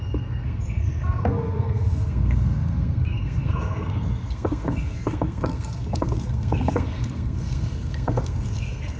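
Hands working wet porotta dough: irregular soft slaps and small clicks over a low steady rumble.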